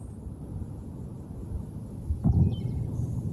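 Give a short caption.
Bowls and utensils being handled with light clicks and rustling, with a few short high chirps.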